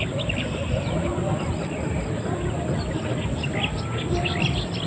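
Small birds chirping repeatedly, many short high chirps, over a steady low background noise.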